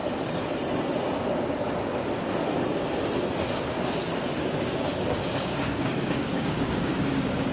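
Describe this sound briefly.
A long freight train's wagons rolling past close by, a steady loud noise of wheels running on the rails.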